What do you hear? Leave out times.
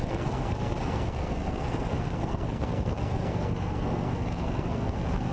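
Touring motorcycle engine running steadily at cruising speed, with wind noise buffeting the microphone.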